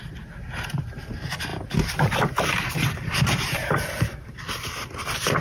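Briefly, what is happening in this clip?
Pages of a coloring book being turned and handled: paper rustling and brushing in a series of short bursts with brief pauses between them.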